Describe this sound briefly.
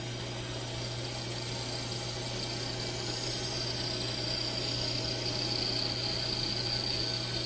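Bandsaw running with a narrow 1/8-inch, 14-teeth-per-inch blade, steadily cutting a curve through a thick glued-up wood blank over a steady motor hum.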